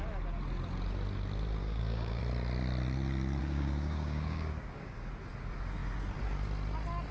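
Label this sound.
street traffic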